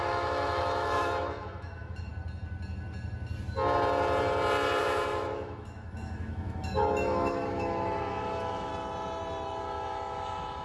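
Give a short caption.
Diesel locomotive's air horn sounding the grade-crossing signal: two long blasts, a short one and a final long one, over the low rumble of the passing locomotive's diesel engine.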